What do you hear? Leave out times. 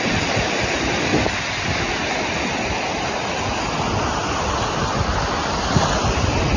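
Surf washing on a rocky shoreline, with wind buffeting the microphone.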